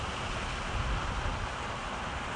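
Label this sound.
golf shot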